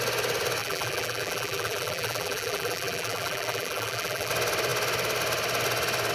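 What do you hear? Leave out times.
Film projector running: a steady mechanical whir with no change throughout.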